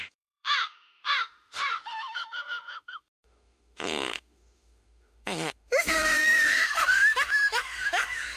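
Cat vocalising with a few short calls, then a loud run of rough, repeated growling yowls in the last few seconds.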